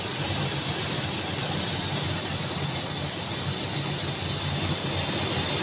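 Swan piston air compressor giving a steady, even hiss of air.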